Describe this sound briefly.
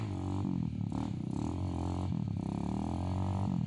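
Small air-cooled single-cylinder dirt bike engines revving up and down repeatedly as the bikes pick their way over a rocky dirt trail.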